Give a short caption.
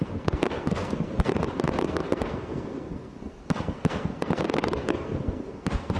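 Aerial fireworks display: shells bursting in rapid, overlapping bangs and crackles.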